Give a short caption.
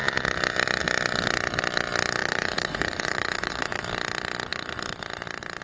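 Small two-stroke engine of a Hercules moped running steadily at a fast idle.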